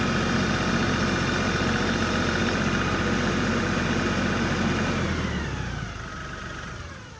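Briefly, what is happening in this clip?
LS compact tractor's diesel engine running steadily.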